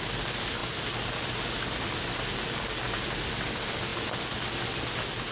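Steady rain falling, an even hiss with a few sharp drip taps, the clearest about four seconds in.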